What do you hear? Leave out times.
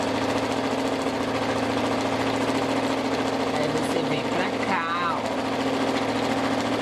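Brother NQ470 domestic sewing machine stitching fast and steadily in free-motion quilting, its motor humming under the rapid needle action of the spring-loaded free-motion foot.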